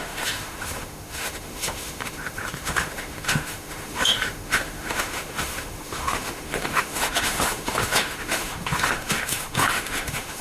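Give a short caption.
Hands working a rubber inner tube into a bicycle tyre on its rim: faint, irregular rubbing of rubber with many small clicks and taps against the wheel.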